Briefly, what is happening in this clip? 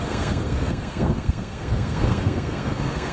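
Wind buffeting the microphone over sea waves washing against shore rocks: a steady, gusting rush with no distinct events.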